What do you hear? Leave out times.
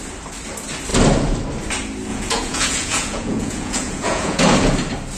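Sharp knocks and bangs from hands-on work at a metal electrical meter cabinet, a few light ones and two heavy ones.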